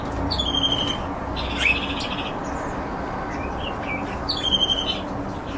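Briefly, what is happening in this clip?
Small caged finches chirping.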